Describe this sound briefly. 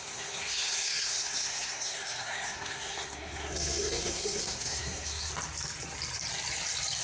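Marinated chicken pieces dropped into hot oil in an iron kadai.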